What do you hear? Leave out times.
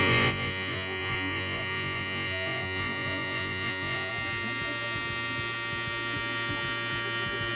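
TIG welding arc buzzing steadily as filler rod is fed into the seam of a metal box.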